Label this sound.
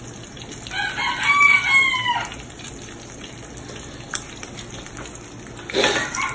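rooster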